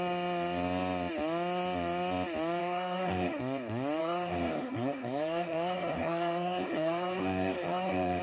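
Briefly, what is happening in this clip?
Chainsaw idling.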